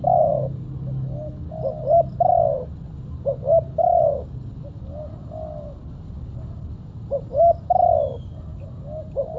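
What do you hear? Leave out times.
Spotted dove (tekukur) cooing in repeated short phrases.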